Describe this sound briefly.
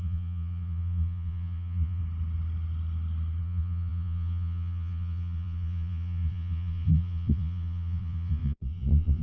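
John Deere 4955 tractor's six-cylinder diesel engine running steadily under load as it pulls a 30 ft air drill, heard from across the field with a steady whine over the engine hum.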